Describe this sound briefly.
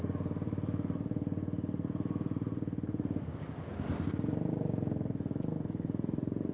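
Motorcycle engines running in dense, slow-moving traffic, heard from a moving motorcycle among many others.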